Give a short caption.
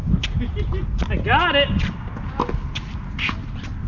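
A tennis rally.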